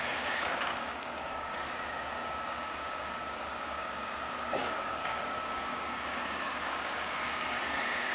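VacuHand Pro Crane vacuum tube lifter running, a steady rushing hiss of suction air with a faint steady whine. A short thud comes about halfway through, as a 55-pound bag is set down, and the hiss swells near the end as the suction foot is lowered onto the next bag.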